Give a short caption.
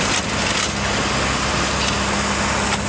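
Engines of railroad maintenance-of-way machines running steadily during tie replacement, with a constant drone and a strong hum, overlaid by repeated sharp metallic knocks and clanks from the machines working on the track.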